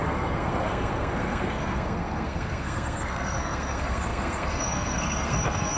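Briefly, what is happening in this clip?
Wind buffeting the microphone in a low, steady rumble over the noise of heavy road traffic.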